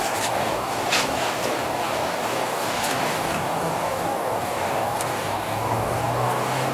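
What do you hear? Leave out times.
Wet sticks burning in a StoveTec rocket stove.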